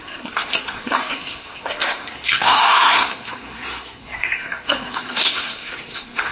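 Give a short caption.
Close-miked wet eating: chewing and several loud slurps of rosé-sauced flat glass noodles and spicy braised octopus.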